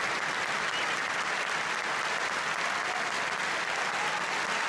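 Opera audience applauding at a curtain call: dense, steady clapping from many hands.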